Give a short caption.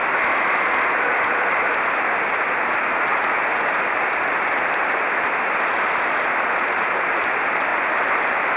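Steady hiss from a Yaesu FT-897 receiver in single-sideband mode, tuned to the FO-29 satellite's 70 cm downlink through a home-made quadrifilar helix antenna. The hiss is cut off sharply at the top by the receiver's filter, and no clear signal stands out.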